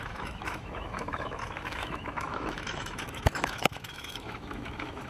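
Small child's bicycle with training wheels rolling along a concrete sidewalk, rattling and clicking, with two sharp knocks about two-thirds of the way through.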